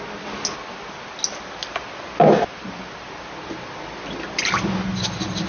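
Liquid poured from a spoon into a glass measuring cup: a few light taps, one short loud splash about halfway through, then a faint trickle with small drips near the end.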